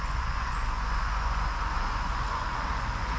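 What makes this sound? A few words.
car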